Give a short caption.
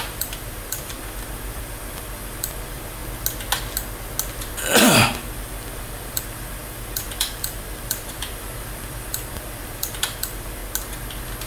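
Sparse computer mouse and keyboard clicks over a steady low hum.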